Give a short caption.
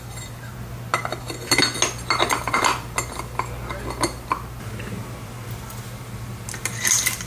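Small metal parts and hand tools clinking and rattling as they are handled.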